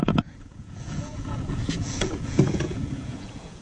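A hooked bass being reeled in and lifted out of the water onto a wooden dock: splashing and handling noise that builds up after a couple of sharp knocks near the start.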